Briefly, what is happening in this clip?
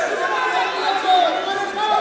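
Indistinct chatter of many voices, several people talking at once in the background, with no single voice standing out.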